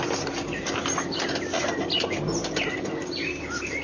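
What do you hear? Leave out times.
Car interior with the engine running at a steady low hum.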